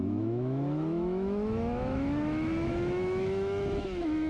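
Kawasaki Z750R's inline four-cylinder engine with an aftermarket Shark exhaust accelerating hard, its revs climbing steadily for about three seconds, then dipping slightly and holding steady near the end.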